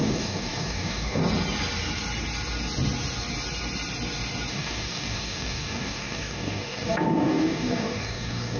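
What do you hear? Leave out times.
Steady hiss from a brake parts washer and its air line.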